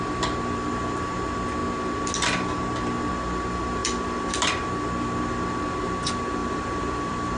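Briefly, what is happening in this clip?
Industrial sewing machine: a steady motor hum with a thin whine, broken by three short runs of stitching, and a few sharp clicks.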